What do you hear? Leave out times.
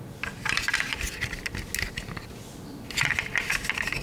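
Die-cast toy SUV being handled: its doors clicking open and shut, with small metal and plastic taps and clicks.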